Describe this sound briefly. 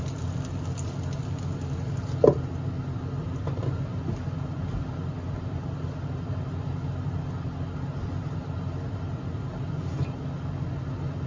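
Hamburger steak patties sizzling in oil in a nonstick frying pan, with a few sharp taps and knocks as a spatula turns them against the pan.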